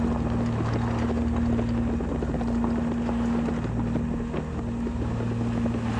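Car driving slowly along a rough village road: steady engine drone with road and wind noise.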